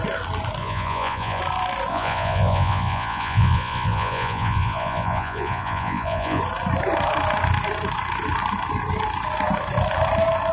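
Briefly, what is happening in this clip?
Several small battery-powered toy fans running together: a steady whir of little motors and spinning plastic blades, with a thin whine that comes and goes.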